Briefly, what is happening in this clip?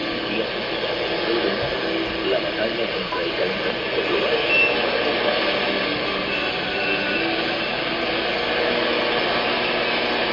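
Icom IC-7300 transceiver's speaker playing an AM shortwave signal near 7.21 MHz: a distant broadcast voice, heard faintly under steady heavy static and interference. The station is taken for Mexican radio.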